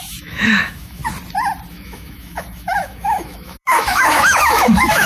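Young goldendoodle puppies whimpering: a few faint short squeaks at first, then about three and a half seconds in several puppies whining and yipping at once, louder and overlapping.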